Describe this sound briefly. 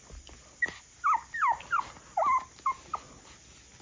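Young cockapoo puppies squeaking.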